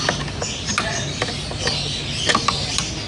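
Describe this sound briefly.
Flat-blade screwdriver and fingers working fasteners and clips on a car's air intake hose.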